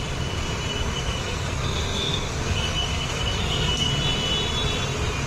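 Steady low hum and hiss of background noise, with faint thin high tones about one and a half to three and a half seconds in.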